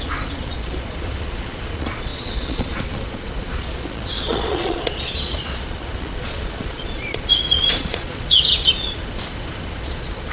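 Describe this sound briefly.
Small birds chirping and singing now and then over a steady low background hum, with a few short knocks and rattles.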